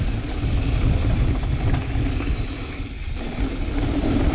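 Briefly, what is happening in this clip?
Wind buffeting an action-camera microphone on a mountain bike, with tyres rumbling over a dirt trail.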